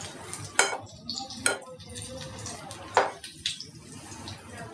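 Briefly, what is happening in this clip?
Patties deep-frying in a kadai of oil on a low flame, sizzling steadily. A perforated steel slotted spoon clinks and scrapes against the pan several times as they are turned and lifted.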